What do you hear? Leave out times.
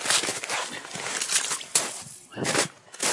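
Boots crunching through packed snow on ice as a person walks.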